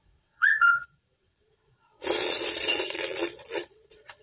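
A person slurping noodles from a bowl of noodle soup: a loud, airy sucking sound of about a second and a half that starts about two seconds in and stops abruptly. About half a second in there is a brief whistle-like puff.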